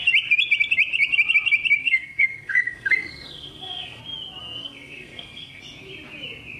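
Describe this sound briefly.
Green leafbird (cucak ijo) singing: soft warbling.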